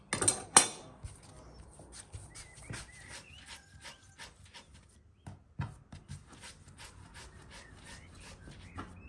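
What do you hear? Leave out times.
Knife cutting dough and knocking on a wooden board.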